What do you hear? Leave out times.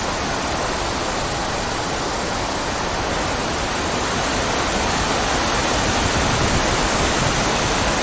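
Wind blowing steadily through woodland trees and undergrowth: a constant rushing noise with a low rumble underneath.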